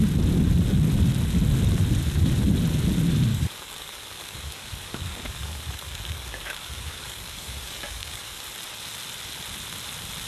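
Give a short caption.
Eggs, tomatoes and peppers sizzling in a large black steel wok, with a metal spatula repeatedly scraping against the pan as the mixture is stirred.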